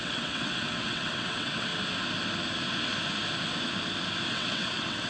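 A steady, even hiss of background machinery noise, with no distinct events.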